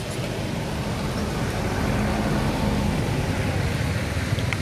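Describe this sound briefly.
Steady low rumbling outdoor background noise.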